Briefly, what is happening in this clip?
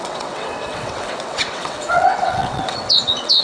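Steady wind noise with faint scattered taps.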